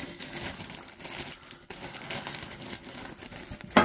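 Plastic snack bags crinkling and rustling as they are handled, with a brief, much louder burst of noise about four seconds in.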